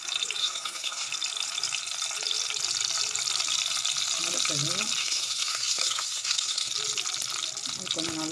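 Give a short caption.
Hot oil sizzling and crackling steadily in a pan as dried red chillies fry in it.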